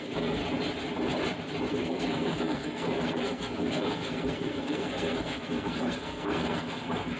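Raw fish being handled and wiped dry with kitchen paper: irregular rustling and scraping, with one sharper scrape near the start, over a steady low hum.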